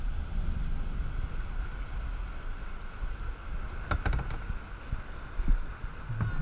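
Water churning and rushing in a river lock chamber as the lock fills, heard at water level with a steady low rumble. A quick run of light knocks comes about four seconds in.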